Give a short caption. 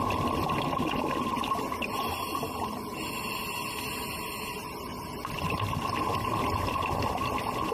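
Underwater ambience picked up by the diver's camera.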